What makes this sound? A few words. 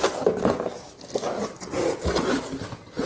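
plastic wrap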